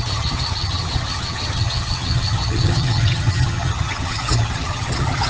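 Water trickling and dripping off a wet cast net as it is hauled out of a muddy ditch and gathered up by hand.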